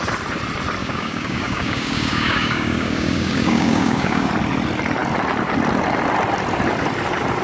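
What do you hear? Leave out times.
Riding a motor scooter in traffic.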